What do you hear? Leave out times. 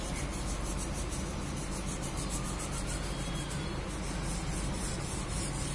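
Crayon scribbling back and forth on paper in quick repeated strokes, a steady scratchy rubbing.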